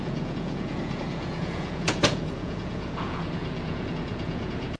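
Steady low hum of the motorhome's basement air conditioner running, with two sharp clicks a little after two seconds in. The sound breaks off briefly near the end.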